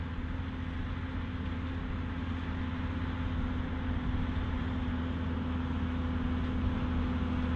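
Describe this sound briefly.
Diesel engine of a large articulated four-wheel-drive Massey Ferguson tractor on dual wheels, running steadily under load as it works the field.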